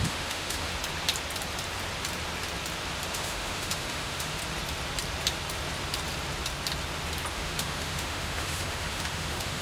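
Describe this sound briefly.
Steady rain falling on garden leaves and a small pond.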